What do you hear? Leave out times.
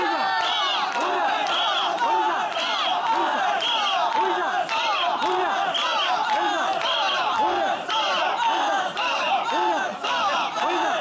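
Crowd of mikoshi bearers shouting a rhythmic carrying chant in unison while shouldering a portable shrine, many voices overlapping in a steady repeating beat.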